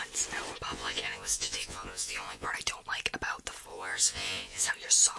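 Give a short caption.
A woman whispering close to the microphone.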